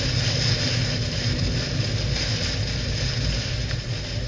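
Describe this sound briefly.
Longboard wheels rolling fast on asphalt during a downhill run.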